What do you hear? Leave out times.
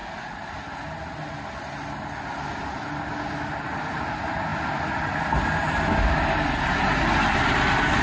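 Scania R730 truck's V8 engine running as the truck and its tipping trailer pass slowly, with the hiss and rattle of gravel pouring from the raised tipper bed onto the road.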